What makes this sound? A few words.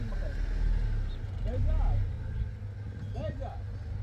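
car engine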